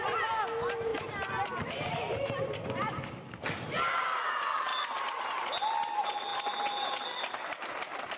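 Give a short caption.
Players' voices calling and shouting across a reverberant sports hall, with a handball bouncing and thudding on the floor.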